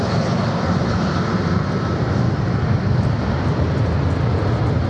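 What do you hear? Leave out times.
Four-engined BAe 146/Avro RJ jet at takeoff power on its takeoff roll: a steady jet whine over a rumble.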